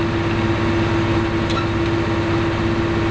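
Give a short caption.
Steady drone of airport apron machinery.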